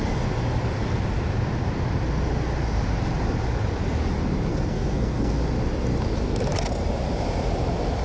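Steady wind rush and road noise while riding a Honda Airblade scooter through city traffic, wind buffeting the microphone. The sound cuts off abruptly near the end.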